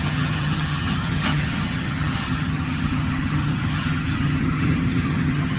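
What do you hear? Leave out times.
New Holland TM165 tractor's six-cylinder diesel running steadily under load while pulling a New Holland BigBaler 1290 large square baler through wheat straw, with the baler's machinery working alongside. A few sharp knocks stand out.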